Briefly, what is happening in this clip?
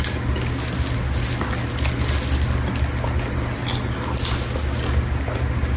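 Golden retriever chewing popcorn: scattered soft crunches and clicks over a steady low hum.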